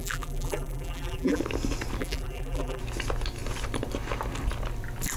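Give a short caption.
Close-miked eating sounds: chewing and wet mouth clicks while eating soft chocolate cake with caramel sauce and whipped cream, with short sharp clicks scattered throughout.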